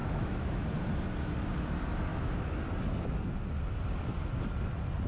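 Steady low rumble of road and engine noise from a moving vehicle, even throughout with no distinct events.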